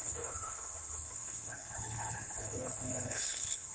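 A steady high-pitched drone from a chorus of crickets or similar insects, with a few faint animal calls in the distance. About three seconds in there is a brief, louder hissing rush.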